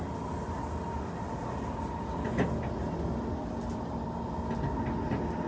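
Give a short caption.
SMRT C151 metro train running at speed on elevated track, heard from inside the car: a steady rumble of wheels on rail with a steady motor whine.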